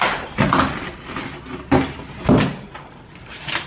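Paper and plastic packaging rustling and crinkling in short bursts as items are handled and pulled out of a package, with a sharp thump about two and a half seconds in, the loudest sound.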